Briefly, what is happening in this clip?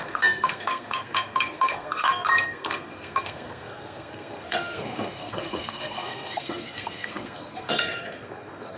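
A steel spoon clinking against a stainless steel bowl and saucepan.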